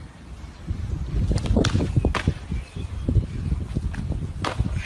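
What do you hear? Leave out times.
Several sharp cracks.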